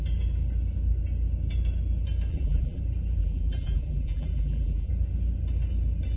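Freight train rolling through a level crossing, heard from inside a car: a steady low rumble with a faint rhythmic clatter, two clicks close together about every two seconds.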